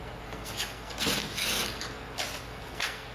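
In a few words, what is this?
cordless drill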